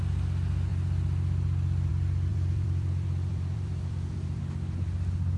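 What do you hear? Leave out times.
Steady low mechanical rumble with a deep hum, swelling and easing slightly in level.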